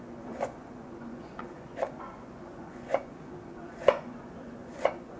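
Chef's knife cutting through a galangal root onto a wooden cutting board: five separate chops about a second apart, the fourth the loudest.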